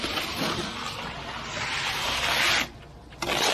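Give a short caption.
Wet concrete slurry rushing down the steel chute of a ready-mix concrete truck as the load runs out, over the truck's running engine.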